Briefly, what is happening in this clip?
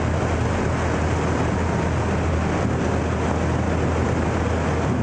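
Steady indoor roller-hockey rink room noise: a low hum under an even hiss, with distant play too faint to pick out.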